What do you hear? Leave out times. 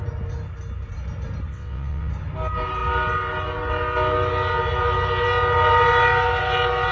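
Diesel freight locomotive's air horn sounding a chord in the grade-crossing pattern: long, long, short, long, over the steady low rumble of its engine.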